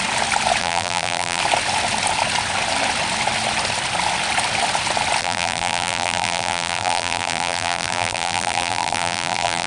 Taomi Line., Puli Township - The sound of water
The sound of water
Zoom H2n MS+XY